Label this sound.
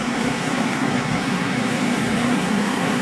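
power tool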